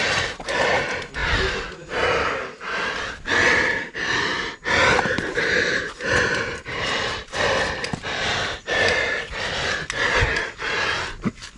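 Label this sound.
breathing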